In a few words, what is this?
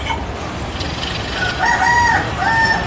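rooster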